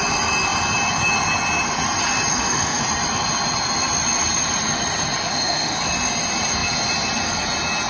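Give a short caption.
N scale model freight cars rolling along the track: a steady rush of small metal wheels on rail, with a few faint, steady high-pitched tones over it.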